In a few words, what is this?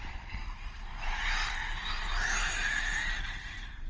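RC car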